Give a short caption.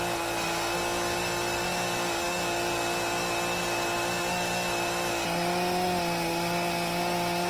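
Two-stroke chainsaw running at full throttle under load, ripping lengthwise through a large log in a chainsaw mill.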